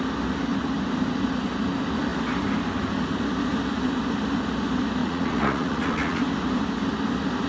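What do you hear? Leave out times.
JCB 220 tracked excavator's diesel engine running steadily while it works its boom and bucket.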